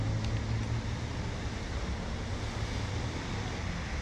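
Street traffic: cars driving past close by, a steady mix of engine and tyre noise, with a low engine hum strongest at the start that eases off as a vehicle passes.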